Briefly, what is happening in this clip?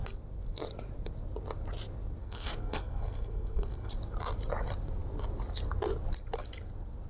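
Close-miked chewing: a person eating fried tilapia and rice with lots of short wet lip smacks and mouth clicks, with the odd crunch.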